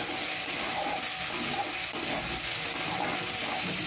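Prawns in a thick coconut and spice masala frying and sizzling in a metal kadai, a spatula stirring and scraping through the paste with small scattered clicks.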